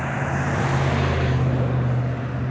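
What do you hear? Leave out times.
A motor vehicle passes by.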